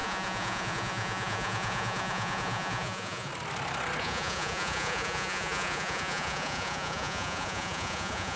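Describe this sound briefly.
Freshly overhauled Komatsu SAA6D140 six-cylinder turbocharged diesel engine of a WA500-3 wheel loader running steadily.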